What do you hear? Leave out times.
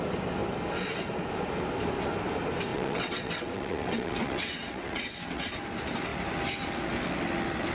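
Diesel-hauled passenger train passing on a curve.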